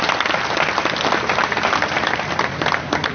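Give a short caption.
Audience applauding.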